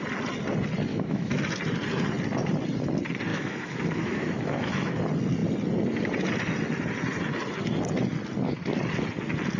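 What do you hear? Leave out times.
Mountain bike ridden fast down a dirt trail: wind rushing over the microphone and tyres rolling on dirt.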